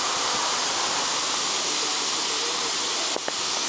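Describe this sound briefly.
SR West Country class steam locomotive hissing steam.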